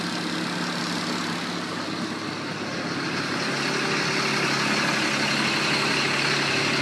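An engine idling steadily, its note shifting and getting a little louder about halfway through.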